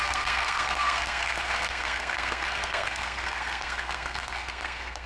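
Audience applauding, a dense patter of many hands clapping that gradually dies away.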